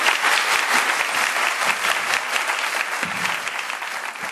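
Audience applauding, a dense patter of many hands clapping that fades steadily away.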